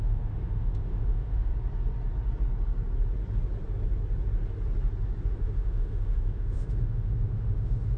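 Steady low rumble of a car being driven, heard from inside the cabin, that cuts off suddenly near the end.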